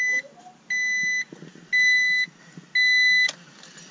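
Honda Civic's dashboard warning chime beeping four times, about once a second, each beep a clear high tone lasting about half a second, as the ignition key is turned on.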